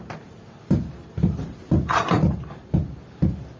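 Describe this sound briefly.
Small hand hoe and pick hammer chopping into dry earth and stones of a cave floor.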